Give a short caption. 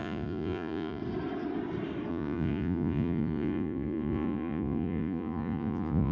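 Airbus A320's twin IAE V2500 turbofan engines at takeoff thrust as the airliner climbs out. A loud, steady jet noise.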